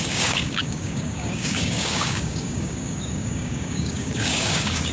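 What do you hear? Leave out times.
Tomato plant leaves rustling in a few short bursts as they are brushed past, over a low steady wind rumble and a thin, steady high whine.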